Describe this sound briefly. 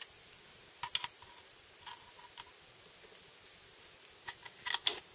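Irregular sharp metal clicks and clinks from large slip-joint pliers gripping and levering a bolt threaded into an anchor in a brake caliper piston, working to pull the piston out. The clicks come singly and in small clusters.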